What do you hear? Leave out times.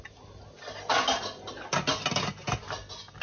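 Stainless steel steamer pot of chestnuts clattering as it is handled and covered with its glass lid.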